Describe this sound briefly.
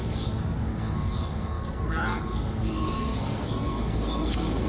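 Outdoor railway-platform ambience with no train passing: a steady low rumble, a faint steady high whine running through most of it, and a few faint short chirps.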